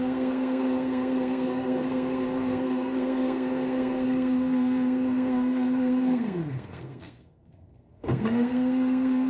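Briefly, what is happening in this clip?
Countertop blender motor running at a steady speed, blending kale leaves with water into juice.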